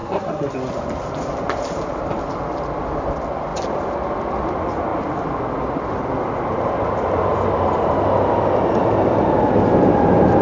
Rue Verheyden, Gare de l'Ouest, Molenbeek-Saint-Jean, Bruxelles - Weststation/Rue Verheyden-Ambiance
Multiple layers of the soundscape of Rue Verheyden near Weststation. The regular pulse of the train in the distance, traffic, birds, people walking, talking, wind and trees.
Anderlecht, Belgium, 15 October 2016, 15:00